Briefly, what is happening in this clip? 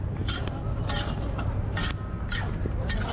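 Flat iron blade stirring popcorn through hot salt in a large iron kadhai.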